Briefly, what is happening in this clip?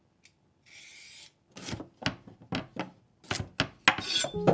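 Food preparation at a kitchen counter.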